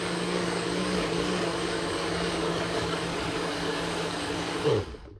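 NutriBullet-style personal blender running steadily at full speed, blending a thick protein shake. It cuts off about five seconds in, and the motor's hum drops in pitch as it winds down.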